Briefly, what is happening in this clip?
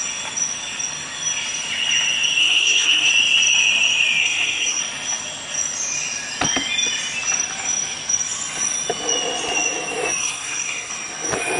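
Sharp clicks at uneven intervals, about eight in all, mixed with high squeals that slide downward in pitch.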